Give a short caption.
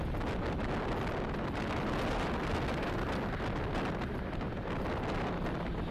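Steady wind buffeting the phone's microphone inside a car moving at highway speed, over a continuous rush of road and tyre noise.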